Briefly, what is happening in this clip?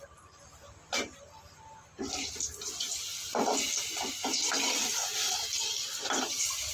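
Steel spoon and steel bowls and pots clinking and knocking together in a run of sharp separate strikes.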